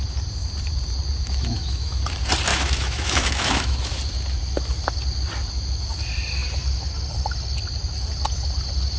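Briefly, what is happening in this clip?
Steady high-pitched drone of forest insects.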